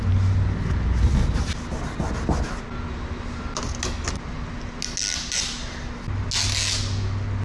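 A wipe rubbing back and forth over the tractor's painted cab roof for about three seconds, then a few light clicks and taps and a short rustle as the surface is measured and the parts are handled.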